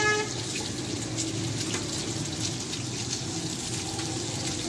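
Chapli kebabs and eggs sizzling in a wide iron pan of hot oil: a steady frying crackle with many fine pops, over a low hum. A brief pitched tone sounds right at the start.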